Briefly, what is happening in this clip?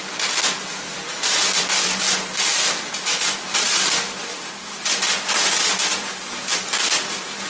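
Handheld sparkler burning.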